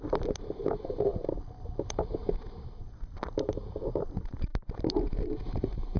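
Muffled rumble and gurgle of water heard through an underwater camera, broken by scattered sharp knocks and clicks.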